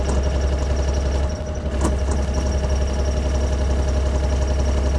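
Takeuchi TB045 mini excavator's diesel engine running steadily while the boom and bucket are worked through their motions, with a steady high tone over the low hum. The low hum dips briefly about one and a half seconds in, and a sharp click comes about two seconds in.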